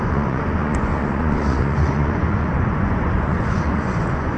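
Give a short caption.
Steady hum of road traffic.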